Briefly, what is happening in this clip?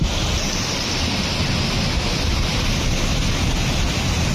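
Heavy rain pouring down steadily on a flooded street: an even, dense hiss.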